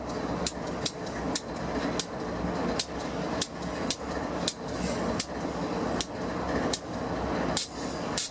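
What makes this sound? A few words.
freight train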